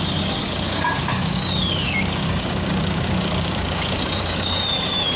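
Farm tractor engine idling steadily, with a sharp click a little under a second in. Twice a high, warbling whistle-like tone sounds over it, each ending in a falling slide.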